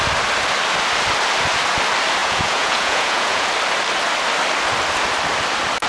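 River rapids rushing over rocks: a steady, even hiss of whitewater that breaks off sharply near the end.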